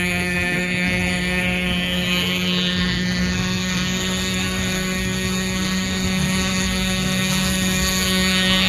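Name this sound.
RC boat engine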